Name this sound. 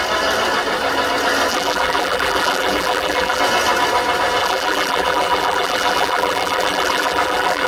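lathe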